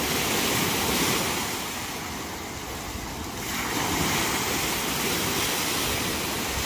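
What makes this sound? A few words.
surf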